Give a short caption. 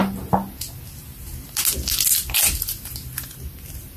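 Plastic wrapper of an ice cream bar crinkling and tearing as it is peeled off, in irregular clusters of sharp crackles with short pauses.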